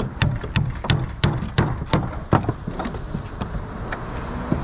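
Claw hammer driving nails through a small plywood patch into old wooden roof plank sheathing: about eight sharp strikes, roughly three a second, stopping about two and a half seconds in.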